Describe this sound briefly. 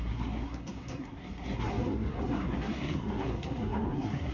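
A heavy tractor-trailer's diesel engine pulling a loaded lowboy onto a steel ferry ramp, with continuous metal clattering and rattling as the rig rolls over the ramp.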